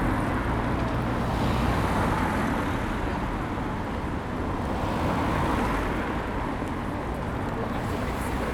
Soundscapes > Urban
newcastle quayside walk
Recording of a stroll down the quayside area of Newcastle-Upon-Tyne. 2019. Recorded on a Zoom H2n.
ambience, cars, city, footsteps, lighttraffic, newcastle, summer, uk, voices